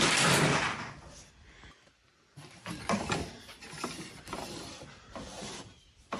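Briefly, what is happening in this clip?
Knocks and clatter of PVC pipe being handled and set down on a miter saw and workbench.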